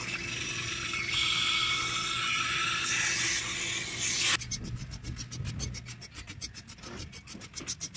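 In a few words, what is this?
water spray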